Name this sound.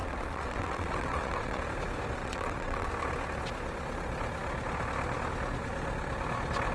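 truck engine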